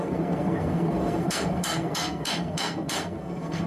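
Hand hammer striking red-hot 5160 leaf spring steel on an anvil: about seven sharp blows, roughly three a second, beginning about one and a half seconds in.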